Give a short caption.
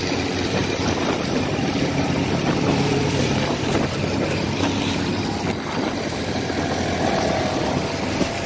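Sand drag vehicles' engines. A paddle-tired sand rail's engine runs loud.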